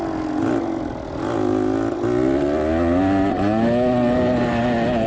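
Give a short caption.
Several engines revving, their pitches repeatedly rising and falling and crossing one another.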